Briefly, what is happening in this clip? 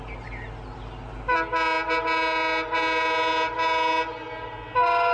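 Indian Railways WDP-4 (EMD) diesel locomotive sounding its horn in a series of blasts as it approaches.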